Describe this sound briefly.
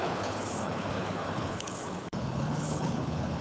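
Vintage Sydney electric tram running on its track, a steady rumble that builds as it draws near.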